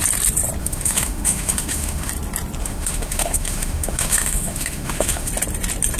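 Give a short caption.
Raccoons crunching dry kibble.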